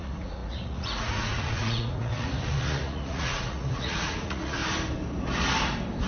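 A motorcycle wheel being turned by hand, giving a rhythmic rasping swish about twice a second over a low steady hum.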